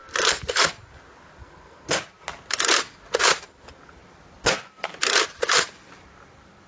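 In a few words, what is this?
toy blaster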